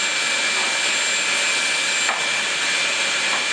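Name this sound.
vacuum cleaner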